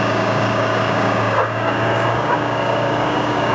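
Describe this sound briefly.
Old hydraulic crawler excavator running, its engine holding a steady low note under a steady high whine while the boom and bucket are worked and the upper swings.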